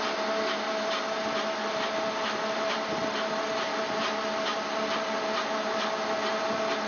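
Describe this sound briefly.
Hensley Super Auger on a bulk feed trailer running as it unloads feed up into a farm bin: a steady mechanical drone with a constant whine.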